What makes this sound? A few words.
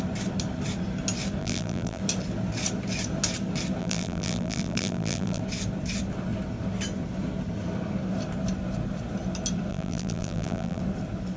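hammer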